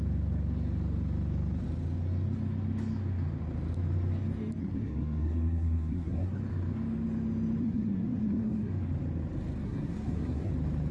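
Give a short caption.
Abellio London double-deck bus engine running under way, a loud, steady low engine note whose pitch shifts up and down in steps as it changes gear.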